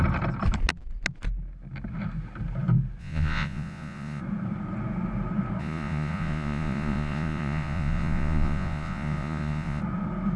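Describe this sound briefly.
Engine of a pre-1982 classic racing motorcycle running at low revs.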